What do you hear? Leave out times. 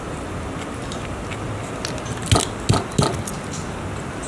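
Walnuts in their shells being cracked with hard hand-struck blows: sharp knocks in short runs of a few strikes, with pauses between runs.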